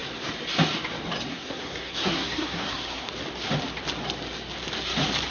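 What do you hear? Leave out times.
Bosch SVB 2500 vertical form-fill-seal bagger, fed by an Ishida 14-head weigher, running a popcorn bagging cycle at about 40 bags a minute.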